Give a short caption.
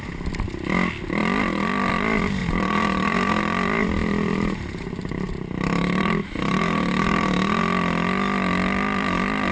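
Dirt bike engine running under load, its pitch and loudness rising and falling as the throttle opens and closes.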